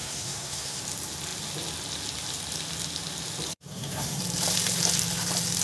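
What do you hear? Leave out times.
Mushroom and tomato curry sizzling as it fries in a steel kadai, stirred with a spatula.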